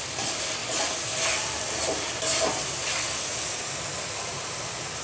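Onions and ground spices frying in oil in a metal karahi, sizzling, while a metal spatula stirs and scrapes them against the pan. The stirring strokes come about twice a second for the first three seconds, then the sizzle goes on steadily.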